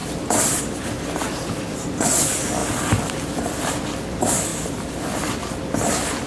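Plastic-gloved hand kneading taro and tapioca-starch dough in a stainless steel bowl: four soft, short rubbing strokes, one every one and a half to two seconds.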